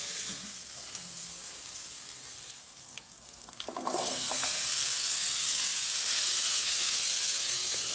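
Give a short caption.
Food frying in hot butter in a pan.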